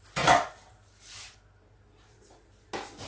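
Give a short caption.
Kitchenware clattering.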